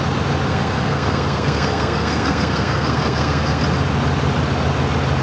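Dodge Ram pickup's Cummins diesel engine running steadily at rest at the end of a sled pull, holding an even, unchanging note.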